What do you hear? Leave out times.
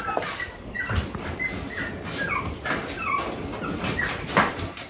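Young puppies shut in a wire crate whining and whimpering: many short, high cries that fall in pitch, one after another, with light knocks and scuffles between them. The crying is their distress at being weaned and kept from their mother; they want out.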